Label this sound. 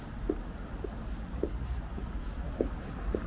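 footsteps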